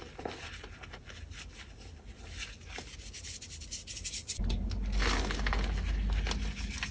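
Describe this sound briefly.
Hands rubbing, squeezing and crumbling loose gym chalk powder, with soft crunches and powdery rubbing that come in irregular strokes.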